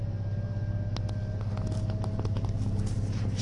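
Inside a diesel railbus under way: a steady low engine drone with a faint whine that slowly rises in pitch, and a run of sharp clicks and knocks from the wheels over the track between about a half and two and a half seconds in.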